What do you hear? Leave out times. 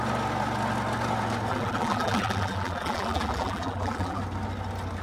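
Honda Rancher ATV engine running steadily as it pushes a front-mounted snow plow.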